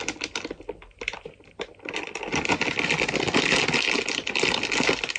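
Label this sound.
crisp packet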